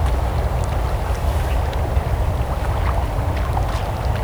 西湖水庫, Lieyu Township - Next to the reservoir
Iron-wood, Next to the reservoir, Wind
Zoom H2n MS +XY